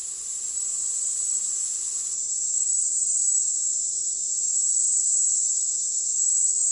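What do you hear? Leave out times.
Eerie sound-design drone: a high, wavering whine over a faint low hum.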